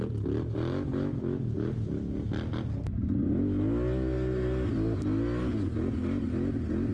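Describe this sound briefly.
ATV engine running hard, revving up and dropping back over and over, with occasional short knocks and clatters.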